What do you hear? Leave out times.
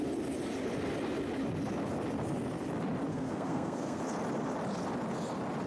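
Steam-hauled passenger train running at speed, heard from an open carriage window: a steady rush of wind and wheel-and-rail noise.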